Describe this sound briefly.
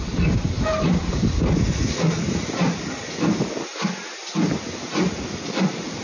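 Steam locomotive working, its exhaust beats coming in an even rhythm over a constant hiss of steam.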